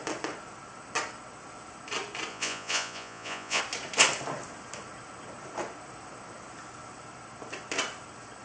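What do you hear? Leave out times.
Palette knife tapping and scraping acrylic paint onto canvas: irregular sharp taps and short scrapes, coming in quick bunches with pauses between.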